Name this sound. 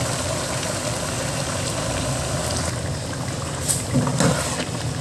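frying food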